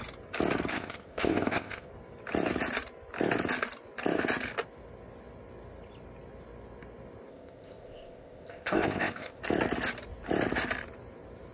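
Husqvarna chainsaw's recoil starter being yanked over and over, each pull a short rasp, with the engine not catching. About six quick pulls, a pause of about four seconds, then four more pulls.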